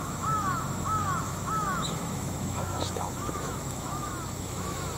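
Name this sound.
crow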